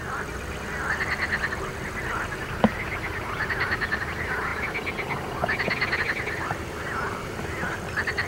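A chorus of frogs croaking, with overlapping pulsed, rattling calls that come in groups about every second. There is a single sharp click about two and a half seconds in.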